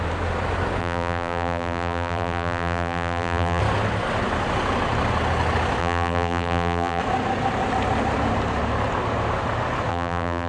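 Vintage buses' engines running as the buses drive past one after another: a steady low drone, with a short faint whine a little past the middle.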